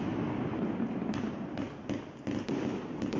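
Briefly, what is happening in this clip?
Hallmark Relentless compound firework cake firing a rapid, continuous barrage of shots and bursting stars.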